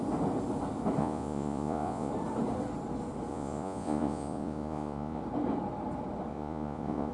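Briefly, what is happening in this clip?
Inside the carriage of a Minobu Line local electric train under way: a steady rumble of wheels on rail, with scattered clicks from the track and a faint steady whine.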